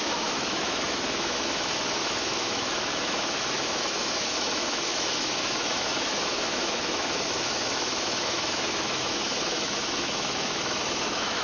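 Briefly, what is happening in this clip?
Rescue helicopter hovering, its rotor and turbine engine running loud and steady.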